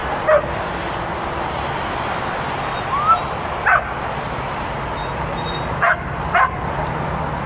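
A dog barking in short, sharp yaps that mostly come in pairs: two near the start, one about three and a half seconds in, and two more near the end, over steady background noise.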